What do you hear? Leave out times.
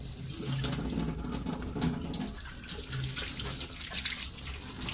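Kitchen tap running into a stainless steel sink as mangoes are rubbed and rinsed under the stream, the water splashing off the fruit and hands with many small irregular splashes.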